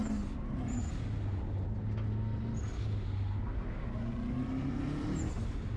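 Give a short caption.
Subaru WRX rally car's turbocharged flat-four engine being driven hard.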